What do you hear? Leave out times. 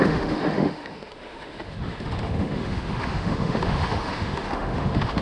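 Orbea Wild FS electric mountain bike descending a rough dirt trail at speed: tyres rolling over the ground, with many short rattles and knocks from the bike, under heavy wind rumble on the action camera's microphone.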